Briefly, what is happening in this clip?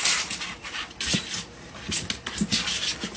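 A kitten's claws scratching and clicking on plastic cat-litter jugs as it climbs over them, with irregular taps and knocks of the hollow jugs.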